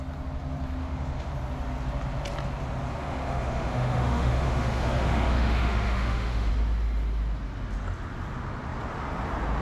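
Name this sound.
car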